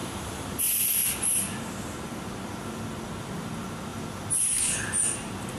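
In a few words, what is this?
train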